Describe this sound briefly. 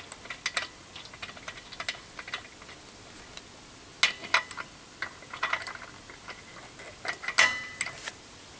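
Steel wheel brace clicking and clinking against the lug nuts as they are fitted and spun onto the studs of an alloy wheel. The taps come at irregular intervals.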